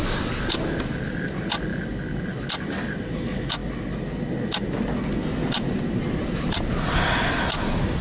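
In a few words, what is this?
clock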